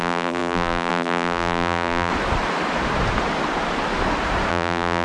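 Running stream water: a steady, even rush.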